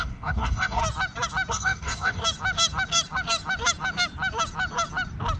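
Canada geese honking in a rapid run of short calls, about four a second, the agitated honking of a goose fight.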